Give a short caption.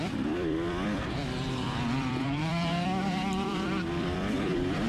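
An off-road race engine revving hard.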